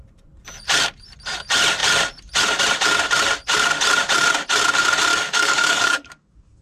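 Power drill with a countersink bit run in a series of short bursts, bevelling the mouth of a tapped bolt hole for a Time-Sert insert. A steady motor whine runs under the cutting noise. It is pulsed so the depth of the bevel can be controlled; the bursts stop about five and a half seconds in.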